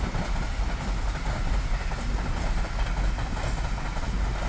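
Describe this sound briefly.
Container wagons of a freight train rolling past at speed.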